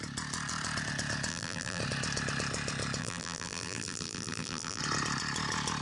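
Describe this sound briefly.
Vintage Husqvarna 65 two-stroke chainsaw engine idling with a fast, even beat.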